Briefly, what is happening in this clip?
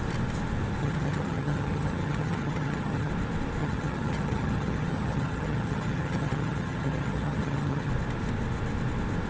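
Steady low background hum and hiss with no distinct events: the room tone of an open microphone.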